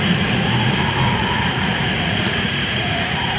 Living Arts, Kagawong, ON, Canada - Octet - outdoor sound installation
Visually, the piece presents as eight SM58 microphones hanging from branches of a tree, in this case a cedar. The microphones are used 'backwards', as tiny speakers. The sounds heard are from the collection of William WH Gunn, early Canadian environmental sound recordist (provided courtesy of the Macaulay Library, Cornell University), and are all birdsongs recorded in various Ontario locations in 1951-52, including on Manitoulin Island. Periodically Gunn can be heard introducing a recording, and the recording follows. All the birdsongs are played back slowed down to 20% of their original speed.
Recorded with Zoom H2n placed under the tree.
Gore Bay, ON, Canada, 9 July 2016, 14:00